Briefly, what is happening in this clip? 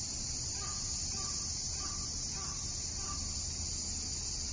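Steady high-pitched chorus of insects, with a steady low rumble underneath.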